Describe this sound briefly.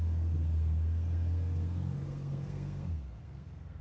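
Off-road SUV engine revving hard under load as the vehicle climbs a steep rock ledge.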